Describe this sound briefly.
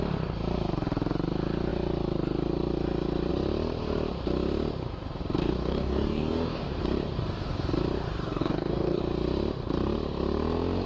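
450 cc quad bike (ATV) engine running under way, its pitch rising and falling with the throttle.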